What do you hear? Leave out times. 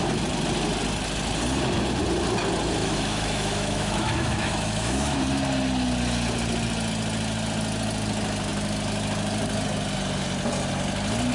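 Toyota Hilux's turbocharged 22R four-cylinder engine running at a low steady speed, with a few brief blips of the throttle that rise and fall in pitch.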